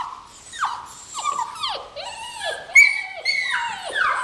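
Six-week-old rough collie puppies whining and crying, a string of short high cries that each fall in pitch, about two a second, with one louder, sharper cry about three seconds in.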